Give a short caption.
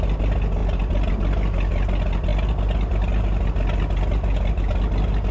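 Boat's 502 big-block Chevy V8 inboard running steadily at trolling speed, a constant low drone under the rush of water and wind.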